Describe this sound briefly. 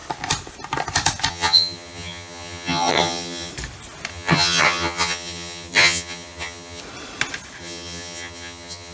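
Handling noise from a multimeter and its test probes on a rubber bench mat: a run of irregular clicks and knocks.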